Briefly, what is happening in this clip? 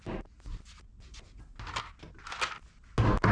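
Rubber mallet tapping a wooden rail to seat its joint, with wooden rails knocking as they are handled.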